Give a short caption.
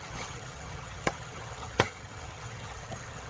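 Bolo machete chopping into an upright wooden pole: about ten sharp, irregularly spaced cracks as the blade bites the wood.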